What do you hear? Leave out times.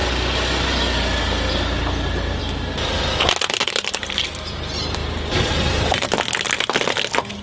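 A car's tyre rolling slowly over objects on asphalt, with the engine running, and several bursts of sharp cracking and crunching as the objects are crushed, one of them a plastic toy cake.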